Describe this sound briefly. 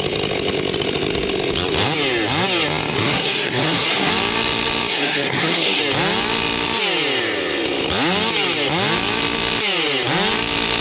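Two Stihl chainsaws, an MS 500i and an MS 462 C, both fitted with free-flowing aftermarket mufflers (a Buckshot and a Barkbox), running together. They hold steady at high revs.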